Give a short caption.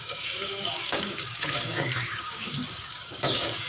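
Chopped shallots, chillies and garlic sizzling steadily in hot oil in a wok, with the scrape and clack of a slotted metal spatula stirring against the pan. A couple of sharp clacks stand out.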